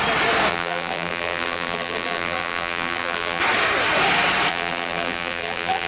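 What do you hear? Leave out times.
Steam locomotive standing still and venting steam in a steady, loud hiss.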